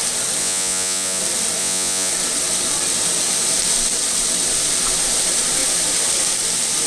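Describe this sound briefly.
Food sizzling on a hot street-food griddle: a steady, even hiss.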